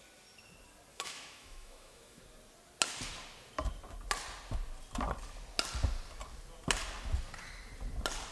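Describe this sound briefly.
Badminton rally.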